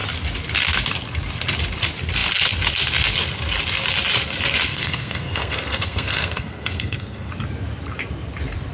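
Dry sticks, twigs and dead fronds rustling and snapping as they are carried and dropped onto a pile for kindling, in irregular bursts loudest about two and a half seconds in and thinning out in the last few seconds. Insects keep up a faint steady chirring underneath.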